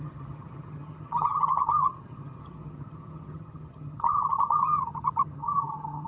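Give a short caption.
Zebra dove (perkutut) cooing.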